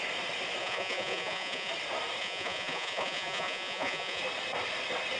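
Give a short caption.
Heritage railway train running along, heard from an open carriage window, its wheels clicking over the rail joints.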